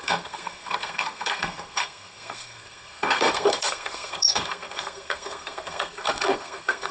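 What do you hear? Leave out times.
Screwdriver undoing screws in a set-top box's sheet-metal base: irregular small clicks and scrapes of metal on metal.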